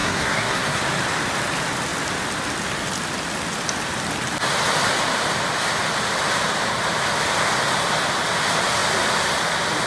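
Heavy rain pouring steadily onto a tin roof, a dense even hiss, a little louder and brighter from about four and a half seconds in.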